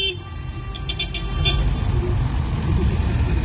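A car horn gives a quick run of short toots and a longer blast at the start, then a fainter run of toots about one and a half seconds in, over the low running of passing car engines.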